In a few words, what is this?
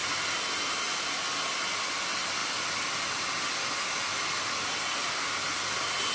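hair dryer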